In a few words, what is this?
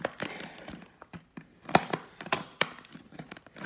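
plastic bottle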